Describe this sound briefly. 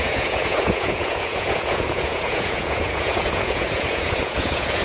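Ocean surf washing onto the shore under a steady rushing noise, with strong wind buffeting the microphone in low, gusty rumbles.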